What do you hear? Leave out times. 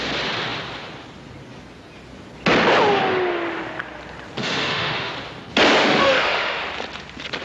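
A gunfight.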